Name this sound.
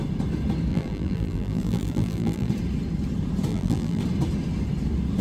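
freight train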